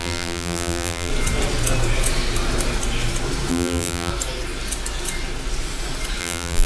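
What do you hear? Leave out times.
Thinning shears snipping over a comb, a run of quick, crisp metal snips at irregular intervals, used to soften and smooth the blend of a skin fade.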